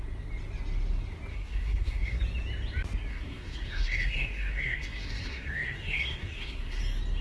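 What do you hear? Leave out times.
Small birds chirping and singing in many quick short notes.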